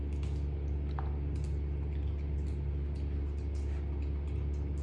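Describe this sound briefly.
A young macaque chewing and handling soft fruit: faint wet smacks and clicks over a steady low hum.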